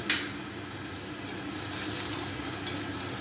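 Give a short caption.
Chicken karahi cooking in a metal wok.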